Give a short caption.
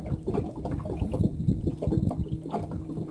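Knocks and handling noises as a hooked fish is swung in against a small boat's side and held for unhooking, over water lapping at the hull and a steady low hum.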